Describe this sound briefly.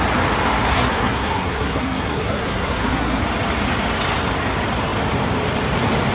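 Steady road traffic noise, with a bus engine running.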